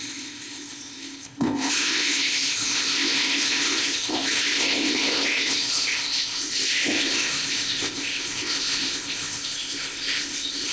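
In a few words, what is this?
frying food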